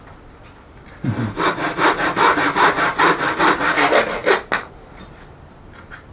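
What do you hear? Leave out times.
Handsaw cutting through a wooden board in back-and-forth strokes.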